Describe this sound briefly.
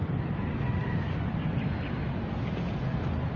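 Steady low rumble of wind and handling noise on the microphone.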